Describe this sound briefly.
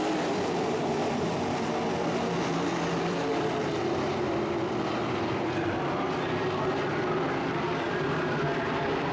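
A field of winged sprint cars racing on a dirt oval, several methanol-burning V8 engines running hard together without a break. Their pitch rises and falls as the cars go through the turns.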